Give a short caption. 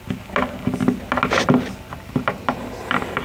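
Light, irregular taps and clicks of a small plastic Littlest Pet Shop figure being hopped and set down on a hard surface, with faint handling noise from the fingers holding it.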